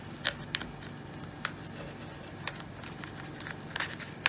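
Table knife cutting a slice out of a baked pie in a foil pan: a few faint, scattered clicks and scrapes as the blade works through the crust.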